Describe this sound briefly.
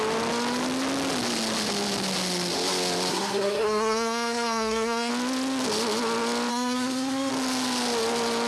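Formula Student race car engine heard onboard while lapping, its revs rising and falling over and over as it accelerates and slows.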